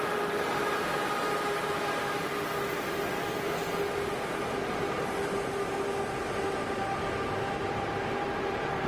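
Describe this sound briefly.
An EP2K DC electric locomotive pulling a passenger train out of the station, passing close by. It gives a steady electrical hum of a few held tones over the rolling noise of wheels and carriages.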